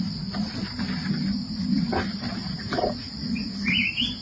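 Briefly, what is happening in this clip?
Steady high-pitched drone of jungle insects, with an Asian elephant feeding close by: twigs and leafy branches crackling and snapping over a low rustling rumble.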